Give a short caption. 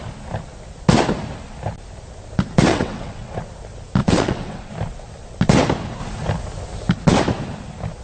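A 48-shot, 20 mm firework cake (Lesli Essentials 'Cobra's Fang') firing.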